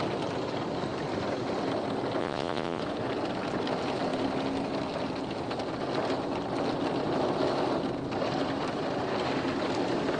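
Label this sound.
rainstorm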